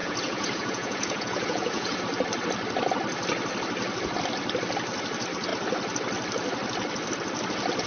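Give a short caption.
Kitchen tap water running and splashing onto tie-dyed shirts in a sink, rinsing out excess dye.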